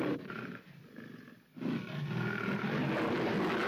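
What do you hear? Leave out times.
Lion roaring.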